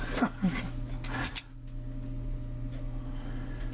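Light metallic clicks and taps from a brass lock cylinder and small padlock parts being handled, a few in the first second and a half. After that only a quiet room with a low steady hum.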